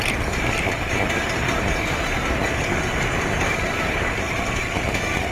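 Steady wind rush on the microphone and road rumble from a bicycle-mounted action camera while riding at a constant pace.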